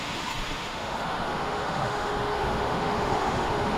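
Large truck passing on a nearby road: steady traffic noise that grows louder about one and a half seconds in, with a steady engine hum.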